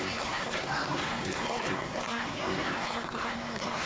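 Footsteps on a sandy, gravelly path, irregular crunching steps of people walking, with faint voices in the background.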